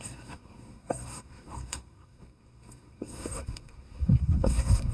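Hands mixing and kneading rice-bran fishing-bait dough with water: faint scraping and rubbing, a sharp click about one and a half seconds in, and a louder low rustling near the end.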